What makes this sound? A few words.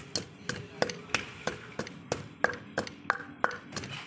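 mortar and pestle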